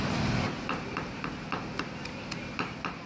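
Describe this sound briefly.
A heavy cleaver chopping dried red chilies on a thick wooden chopping block.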